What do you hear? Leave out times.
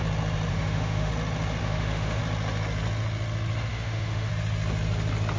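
Heavy diesel engine of a dump truck or bulldozer running steadily, a constant low drone with no revving or stops.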